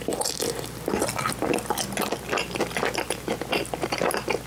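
A person biting and chewing butter-fried daifuku mochi with a browned, crisped crust: a dense run of quick, irregular clicks and small crunches.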